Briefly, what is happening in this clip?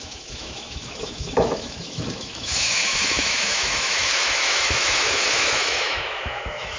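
A knock.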